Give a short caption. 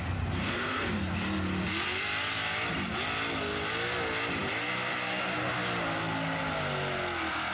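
Engine of a Chevrolet Silverado mud truck on tractor tires, running steadily.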